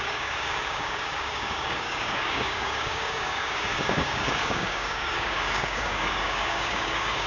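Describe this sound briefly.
Heavy rotator tow truck's diesel engine running steadily while its hydraulic boom works, with a constant low hum.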